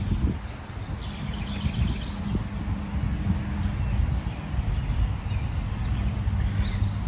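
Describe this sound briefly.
Outdoor ambience: a steady low hum of construction machinery over a fluctuating low rumble, with birds chirping briefly a few times.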